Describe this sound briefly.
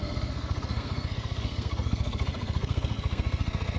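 Homemade table circular saw running steadily, its blade ripping a mahogany log lengthwise.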